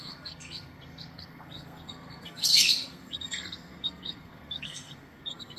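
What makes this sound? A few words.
chick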